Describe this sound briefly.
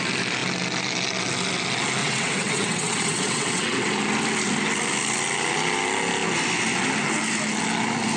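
Several demolition derby car engines running at once, revving up and down as the cars push and ram one another.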